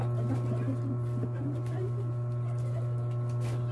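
A loud, steady low hum with several fainter steady tones above it, and a few short clicks.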